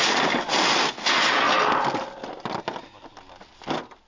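Lumps of iron ore clattering and sliding onto a steel sheet, a dense rattling for about two seconds. Then a few scattered knocks as the stones settle and are raked.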